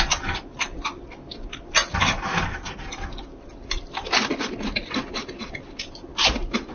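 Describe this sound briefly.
Close-up crunching and chewing of No Brand peanut caramel corn puffs: many crisp, irregular crunches one after another as the airy snacks are bitten and chewed.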